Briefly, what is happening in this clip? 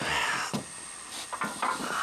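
Scattered light knocks and rustling from someone moving about in a small aluminium boat.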